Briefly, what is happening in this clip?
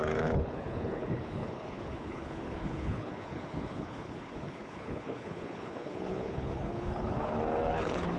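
Two motor vehicles accelerating past, each with a rising engine note.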